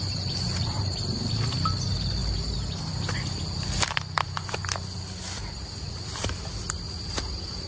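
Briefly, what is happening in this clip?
Steady, shrill chorus of insects such as crickets or cicadas, over a low rumble.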